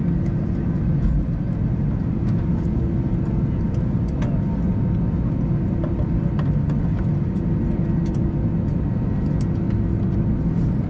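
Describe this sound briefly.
Steady rumble of an Airbus A320's CFM56 turbofans at taxi idle, heard from inside the cabin.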